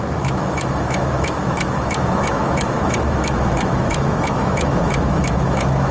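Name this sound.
ticking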